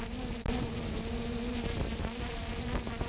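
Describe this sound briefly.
Quadcopter drone's propellers buzzing at a steady, constant pitch, with wind noise on the microphone.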